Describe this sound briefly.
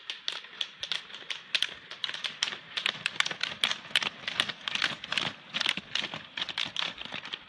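Roller-ski pole tips striking asphalt: a rapid, uneven clatter of sharp clicks from a pack of skiers, over a steady hiss.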